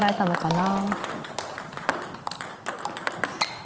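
Table tennis balls clicking off bats and the table in quick, irregular succession during practice rallies, after a brief voice in the first second.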